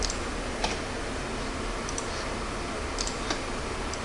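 A few faint computer mouse clicks, some in quick pairs, spread over a few seconds.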